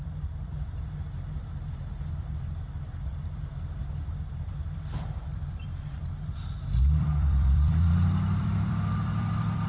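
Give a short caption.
GMC 7000 dump truck's engine idling.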